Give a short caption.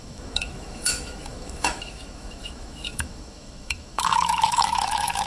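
Drink being made in a glass tumbler.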